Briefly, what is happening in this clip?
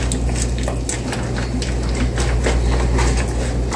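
Pot of thick, creamy potato soup simmering on the stove, giving faint, irregular little pops and ticks over a steady low hum.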